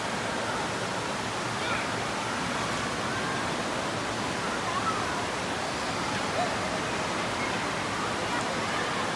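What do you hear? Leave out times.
Steady rush of churning water in an indoor water park's lazy river, with scattered distant voices of children and adults over it.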